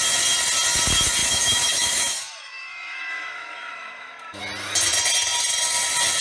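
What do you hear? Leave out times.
Evolution multi-material mitre saw running in four loud bursts, its blade cutting into a steel front wheel hub, with the motor whine dropping briefly between cuts. A few light handling knocks come just before the first cut.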